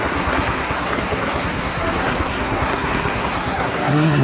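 Stream water running steadily. About four seconds in, a low held pitched tone comes in over it and is louder than the water.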